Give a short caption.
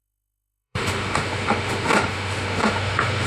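Clicks, taps and rattles of the plastic housing of an Electrolux JetMaxx canister vacuum cleaner being handled with work gloves, as the exhaust grille over the filter is unclipped.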